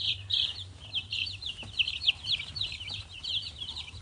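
Baby chicks peeping: many short, high, falling peeps overlapping at several a second.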